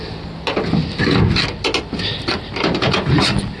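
A run of irregular knocks and clicks from a junked car being handled, like latches, panels and the glove box being worked, starting under a second in and going on for about three seconds.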